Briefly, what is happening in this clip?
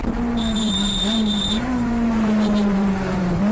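Škoda Fabia Kit Car rally car's engine heard from inside the cockpit, revving up and falling back again and again through gear changes at full stage pace.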